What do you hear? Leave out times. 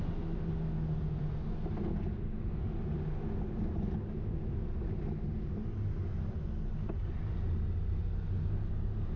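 Motorcycle engine running at road speed, its note shifting a few times, with wind rushing over the microphone.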